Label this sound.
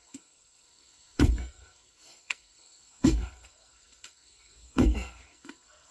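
mortar and pestle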